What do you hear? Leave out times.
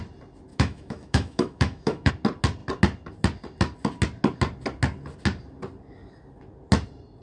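Basketball dribbled on concrete paving slabs.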